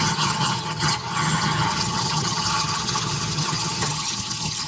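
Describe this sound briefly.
Washing machine running, water churning in the drum over a steady tone.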